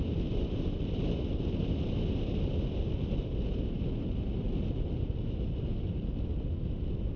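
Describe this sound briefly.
Wind buffeting the microphone of a camera mounted outside on a Volkswagen Polo 9N3, over the car's steady road and engine rumble as it drives at low speed.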